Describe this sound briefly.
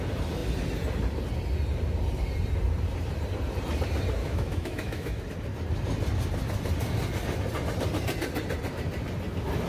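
Freight train of double-stack intermodal well cars rolling past close by: a steady, loud rumble of steel wheels on rail with a continuous clickety-clack from the wheels.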